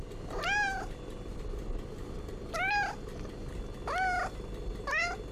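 Domestic cat meowing four times, each meow short, rising and then falling in pitch, with a second or so between them.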